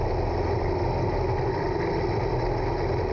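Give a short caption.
Racing go-kart engine running steadily under load, heard through a camera mounted on the kart, as a loud, even drone with rushing noise and no clear rise or fall in pitch.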